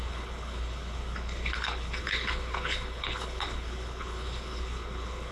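Handling of a small plastic cosmetics pot and its lid: a quick run of about six or seven small clicks and crinkles about one and a half seconds in, lasting around two seconds, over a steady low hum.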